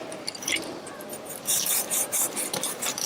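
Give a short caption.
Fillet knife slicing into a cod.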